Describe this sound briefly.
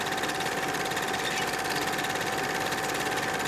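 Cine film projector running: a steady, rapid mechanical clatter with a thin, constant whine.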